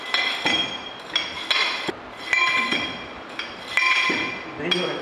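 2.6 kg drop rammer sliding down its guide rod and striking, compacting moist soil in a metal permeameter mould: a steady series of sharp metallic clinks, about two a second, each ringing briefly.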